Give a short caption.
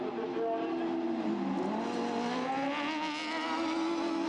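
Several 1600 cc autocross buggies racing together on a dirt track. Their engines rev high and drop back again and again as the drivers shift and work through the corners, with several engine notes overlapping.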